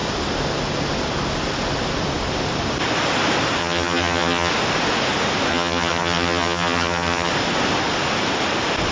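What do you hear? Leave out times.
Steady rushing of fast-running flood water from a rain-swollen stream, jumping in level at each cut.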